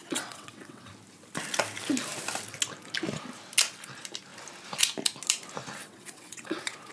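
Eating sounds from a crab seafood boil: scattered sharp clicks and cracks of shell and utensils, with wet mouth sounds and a rustling stretch about one and a half seconds in.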